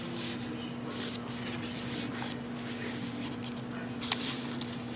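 Paper pages and tags of a handmade journal being handled, with soft rustling and a few light taps, the sharpest about four seconds in, over a steady low hum.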